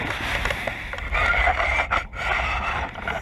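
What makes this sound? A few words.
underwater noise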